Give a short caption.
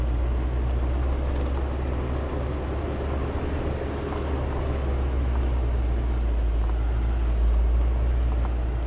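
Motorhome driving on a rough dirt track, heard from inside the cab: a loud, steady deep engine and road rumble.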